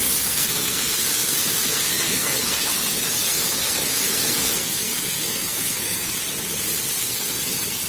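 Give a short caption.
Thick beef steaks sizzling steadily in a hot frying pan.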